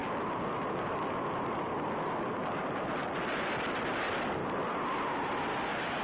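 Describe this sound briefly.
Steady rushing wind on the microphone of a camera held out from a tandem paraglider in flight, with a faint whistling tone in it that wavers in pitch.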